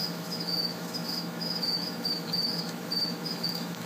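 A cricket chirping, short high chirps repeating a few times a second, over a faint steady hum.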